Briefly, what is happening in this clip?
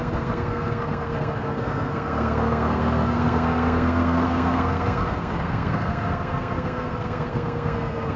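Honda XRE 300's single-cylinder engine through its stock exhaust, heard from the rider's seat while riding.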